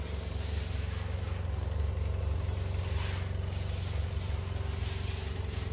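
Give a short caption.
BMW F800ST's 798 cc parallel-twin engine idling steadily.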